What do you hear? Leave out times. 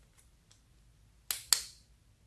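Slime being pressed and stretched, giving off sharp pops and clicks from trapped air.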